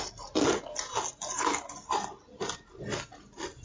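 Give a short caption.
Close crunching of carbonated ice being bitten and chewed.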